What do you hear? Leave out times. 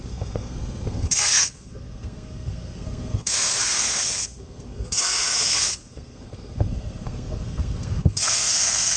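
Dry ice blasting gun hissing as it blasts pellets onto the car's front suspension.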